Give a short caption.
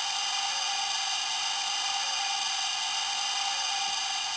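Recorded diesel locomotive engine sound from an ESU LokSound DCC sound decoder in a Hornby OO gauge Class 60 model, played through its small 23 mm speaker: a steady engine drone, thin and tinny with no bass.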